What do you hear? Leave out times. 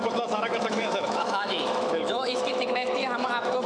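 Electric potato slicing machine running with a steady motor hum, with people talking over it.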